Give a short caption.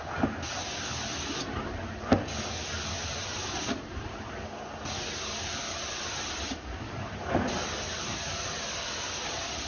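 Carpet extraction wand running with steady suction.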